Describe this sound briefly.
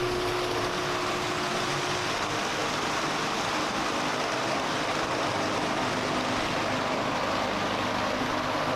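A large bowl cutter running, its rotating bowl and blades chopping and churning chunks of frozen fish paste: a steady mechanical drone with a grinding noise.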